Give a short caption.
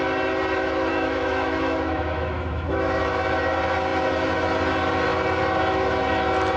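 Train rolling past with a rhythmic clatter and a thin, steady ringing tone.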